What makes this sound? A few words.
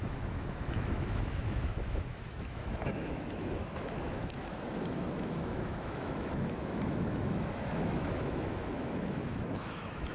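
river rapids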